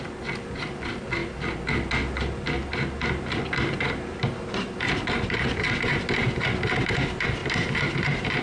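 Threaded muzzle brake being unscrewed from an FPK rifle's 14 mm barrel threads, its spring detent clicking over the notches in a quick, even run of clicks that grows louder about halfway through.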